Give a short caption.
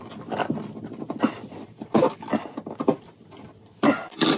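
Screwdriver tightening the ground screw on a metal electrical box: short scrapes and scattered sharp metallic clicks.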